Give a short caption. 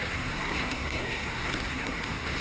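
Speedboat running fast, heard from a camera on the hull at the waterline: rushing, hissing spray off the hull and wind buffeting over a steady engine drone.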